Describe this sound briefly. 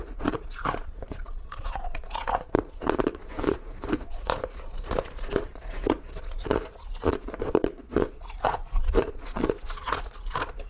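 Crushed clear ice being bitten and chewed.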